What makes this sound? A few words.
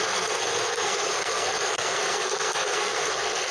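river rapids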